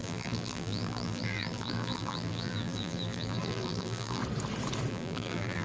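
A small bird calling, a run of quick high chirps at about five a second for a couple of seconds, starting about a second in, over faint low background noise.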